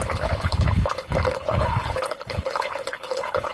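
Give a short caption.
Steady running water.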